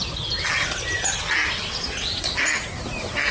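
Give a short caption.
Wild birds calling and chirping, many short calls overlapping.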